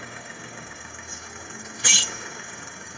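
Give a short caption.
Escorts 435 tractor engine running faintly and steadily.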